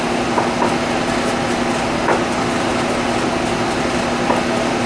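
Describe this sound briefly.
A steady mechanical hum of kitchen equipment runs throughout. Over it come four scattered knocks of a knife blade on a plastic cutting board as garlic is minced.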